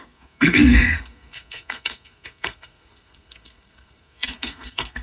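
Aftershave splash being applied with the hands: a dull thud about a second in, then scattered light clicks and pats as it is patted onto the face.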